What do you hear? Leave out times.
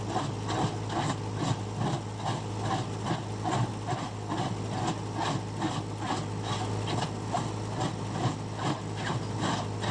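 Tractor-driven stone crusher running: the tractor engine works steadily under a dense, rapid pulsing clatter from the machine, with a constant low hum underneath.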